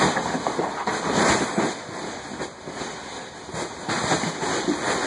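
A boxer puppy digging and nosing into a fabric bean bag, the cover and its filling rustling and shifting in uneven spells.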